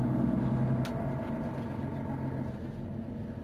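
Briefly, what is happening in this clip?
Mercedes-Benz Citaro facelift city bus's diesel engine idling at a stop.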